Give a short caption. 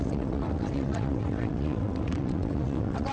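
Steady low rumble of an airliner cabin in flight, engine and airflow noise at an even level throughout, with indistinct voices faintly underneath.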